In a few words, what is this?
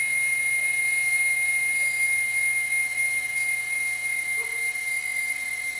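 insect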